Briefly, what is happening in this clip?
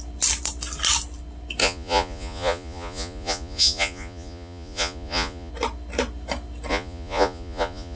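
Close-up eating sounds.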